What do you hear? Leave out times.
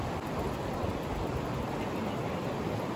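Steady rushing of flowing river water, an even unbroken wash of noise.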